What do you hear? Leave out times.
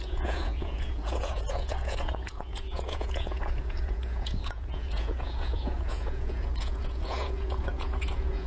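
Close-up sounds of a person eating spicy hot pot and rice: chewing and biting with many sharp mouth clicks. A steady low hum runs underneath.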